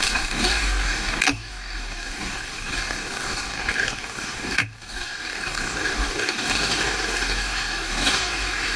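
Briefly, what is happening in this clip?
Enduro dirt bike engine running on a rough trail ride, with a low rumble underneath.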